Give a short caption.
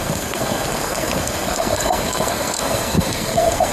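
Underwater ambience picked up by a camera below the surface.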